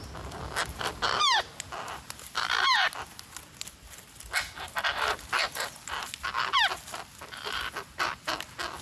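A small flock of red-breasted parakeets calling at close range. Three harsh squawks slide down in pitch, and shorter sharp calls are scattered between them.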